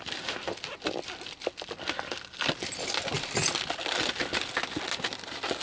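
Plastic bubble wrap crinkling and rustling in the hands as it is pulled and peeled open around a boxed item, with irregular sharp crackles and clicks.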